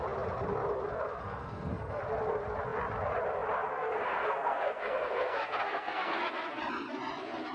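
Jet fighter in a display flight overhead, its jet engine noise a loud steady rush that thins slightly toward the end.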